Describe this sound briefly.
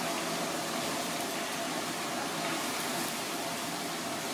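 Pieces of parrotfish deep-frying in a wok of hot oil: a steady, dense sizzle.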